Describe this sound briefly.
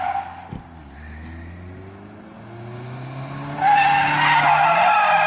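A car doing donuts: its tyres squeal in four long, wavering bursts while the engine revs up and down beneath them, dropping back to a quieter rev between bursts.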